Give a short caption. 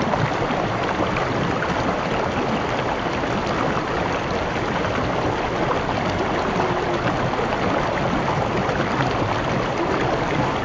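A shallow, rocky stream running over and between boulders: a steady rush of water.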